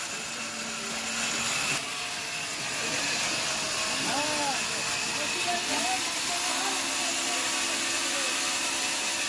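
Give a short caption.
Large sawmill band saw running steadily with a high whine, its blade working through a mahogany log.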